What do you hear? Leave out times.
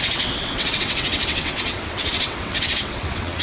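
A great tit calling near its nest.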